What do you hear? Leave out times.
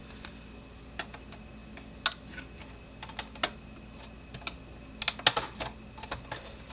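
Irregular clicks and light knocks of a Gallagher MBX2500 fence charger's plastic case and circuit boards being handled and pulled apart.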